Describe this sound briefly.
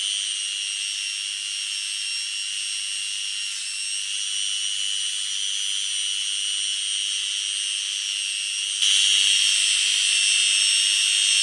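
Handheld rotary tool running a green abrasive wheel against a steel chisel blade to clean it.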